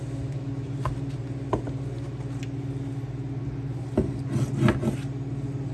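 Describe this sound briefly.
Long knife slicing through a rack of smoked pork ribs on a wooden butcher-block board, with scattered knocks and scrapes of the blade and rib pieces on the wood. A steady low hum runs underneath.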